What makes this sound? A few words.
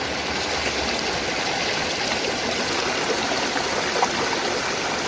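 stream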